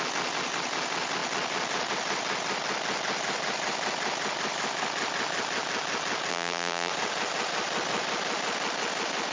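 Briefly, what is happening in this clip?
Fiber laser engraving the steel head of a sledgehammer: a steady, rapid crackle as the pulsed beam scans across the metal.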